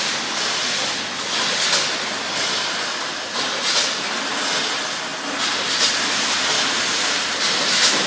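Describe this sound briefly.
Ten-head multihead weigher and PFM ZC1 vertical form-fill-seal bagging machine running on almonds, a steady mechanical clatter and hiss.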